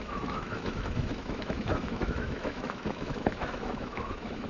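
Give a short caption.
Specialized Kenevo e-mountain bike rolling over a rough trail: tyres on stones and dirt, with the bike rattling and knocking.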